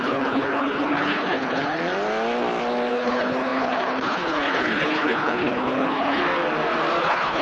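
Citroën AX Sport race cars' small four-cylinder engines at racing speed, over a steady rush of noise. The engine note climbs sharply about one and a half seconds in, falls back near the middle, then holds steady.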